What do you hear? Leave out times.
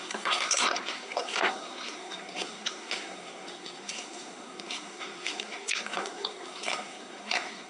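Close-miked chewing with many sharp, irregular crunches, from eating spicy stir-fried pork cartilage (odolbyeo). A faint steady hum runs underneath.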